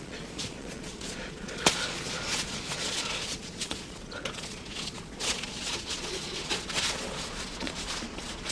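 Paper wrapping crackling and rustling as a bread roll is unwrapped and handled, after a single sharp knock about one and a half seconds in.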